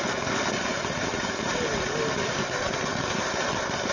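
500-gram firework fountain spraying: a steady rushing hiss of burning composition, peppered throughout with many small crackles.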